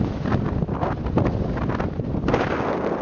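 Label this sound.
gunshot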